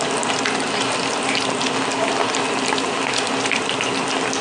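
Several kittens eating wet cat food from a plate: a steady run of many small, irregular wet clicks and smacks from their chewing and lapping.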